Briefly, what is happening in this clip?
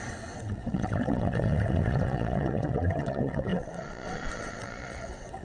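Scuba diver breathing through a regulator, heard through an underwater camera housing.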